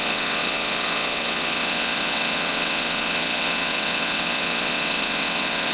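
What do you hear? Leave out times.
Steady whir and hum of the counter-rotating CR-Kromrey converter's motor-driven rotors spinning.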